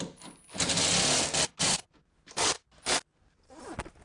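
Milwaukee M18 cordless impact tightening the door hinge bolts: one run of about a second, then three short bursts.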